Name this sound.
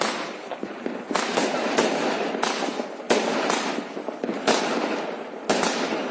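fireworks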